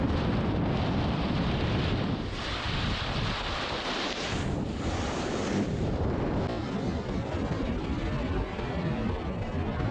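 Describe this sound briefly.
Wind rushing hard over a moving camera's microphone while riding fast down a groomed slope, with the hiss and scrape of snowboard edges carving the snow swelling and fading through the turns.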